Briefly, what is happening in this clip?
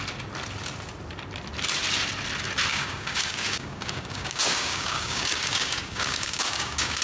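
Baking paper being pulled off its roll and crinkled by hand.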